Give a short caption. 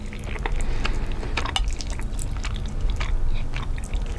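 Close-miked eating: wet chewing and smacking mouth clicks on a soft cheesy dish, irregular and continuous, over a steady low rumble.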